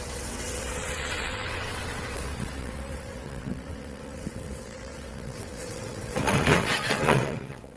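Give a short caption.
Komatsu excavator engine running steadily while its grapple handles logs.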